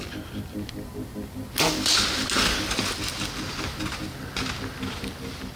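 A bow shot at a deer: one sharp, loud snap of the bowstring as the arrow is released about one and a half seconds in, followed by a second or so of rustling and a fainter sharp click about a second later.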